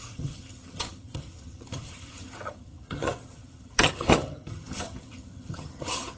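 Handling noise as a cotton T-shirt and disc cases are gathered up and moved, then a metal tin box knocks twice on a wooden table about four seconds in, followed by lighter handling of the tin.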